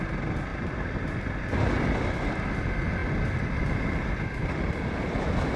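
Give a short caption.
Dirt bike engine running while riding a dirt track, heard from on the bike, with wind on the microphone.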